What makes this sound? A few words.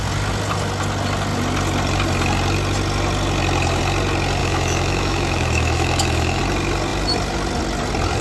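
bulldozer engine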